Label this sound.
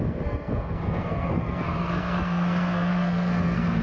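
SUV engine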